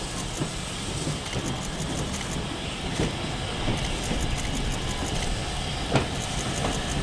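LMS Stanier 8F 2-8-0 steam locomotive No. 48305 hauling a freight train of tank wagons past: a steady rumble of wheels on rails that grows louder as it approaches, with sharp clicks of wheels over the rail joints coming more often in the second half.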